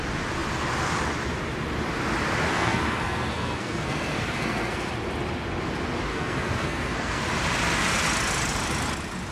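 Road traffic noise: a steady wash of passing vehicles that swells a few times and drops away near the end.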